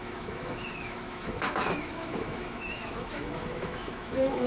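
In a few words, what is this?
knock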